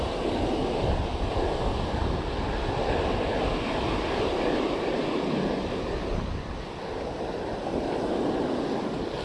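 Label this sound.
ocean surf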